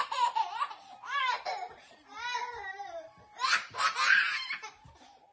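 A toddler laughing hard, high-pitched belly laughter in several bursts that die away about five seconds in.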